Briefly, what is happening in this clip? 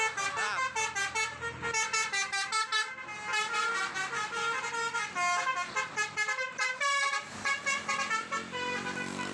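Bus 'telolet' multi-tone horns playing quick, changing jingles of short notes in two long stretches.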